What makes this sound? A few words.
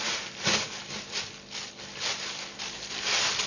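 plastic bag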